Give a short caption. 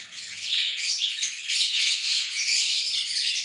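Small caged pet parrots chirping and chattering without pause.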